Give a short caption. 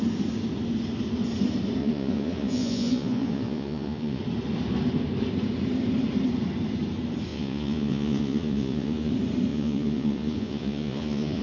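Freight train passing.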